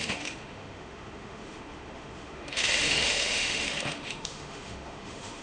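Zoje industrial lockstitch sewing machine stitching in two short runs, one at the start and another about two and a half seconds in, each lasting about a second and a half.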